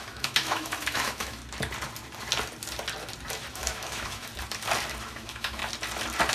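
Packaging crinkling and rustling as hands work at a tightly sealed package, with an irregular run of small ticks and crackles.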